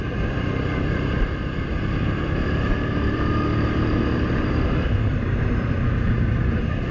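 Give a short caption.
ATV engine running on a trail ride, its revs rising and falling again and again with the throttle.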